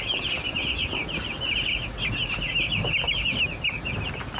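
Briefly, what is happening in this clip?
A crowded flock of 11-day-old broiler chicks peeping constantly, many short high chirps overlapping in a steady chorus.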